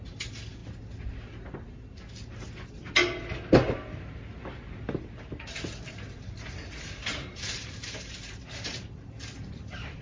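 A tall black metal shelving rack being handled and shifted: two knocks with a short metallic ring about three and a half seconds in, then a run of clicks and rattles.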